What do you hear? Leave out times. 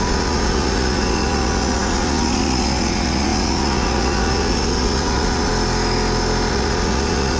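Portable electric air compressor running with a steady, unchanging hum.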